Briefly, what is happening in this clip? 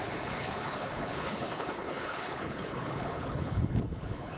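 Caltrain F40PH-2 diesel locomotive sounding a long, multi-note air-horn chord as it approaches. The horn drops in pitch as the locomotive passes, and the loud rush and clickety-clack of the passenger train running through without stopping follows.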